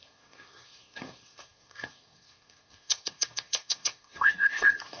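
A quick run of about ten sharp clicking or kissing sounds, then one short whistle that slides up and holds its pitch, typical of a person calling puppies.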